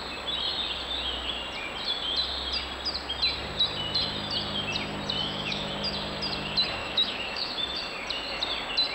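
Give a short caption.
Several songbirds singing together, a dense, unbroken stream of quick, high, twittering notes.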